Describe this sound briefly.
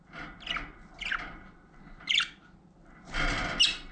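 Pet budgerigars chirping.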